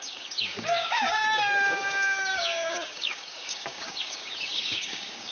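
A rooster crows once, a single call of about two seconds starting about half a second in, pitch rising, then held, then dropping at the end. Small birds chirp in the background.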